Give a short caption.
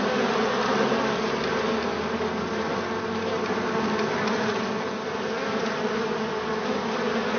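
Many bees buzzing together in a beehive: a steady, unbroken hum.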